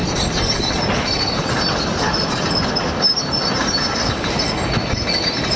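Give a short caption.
Ocean surf breaking on a sandy beach break and washing in as whitewater: a steady rushing noise that never stops.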